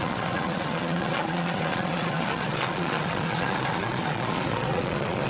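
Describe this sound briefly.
Small petrol engine running steadily, driving a coconut-husk shredder that grinds husk into coir fiber.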